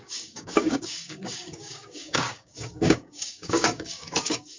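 Irregular knocks, clatter and rustling of household items being handled and set down on a kitchen counter, with several sharp strikes spread through.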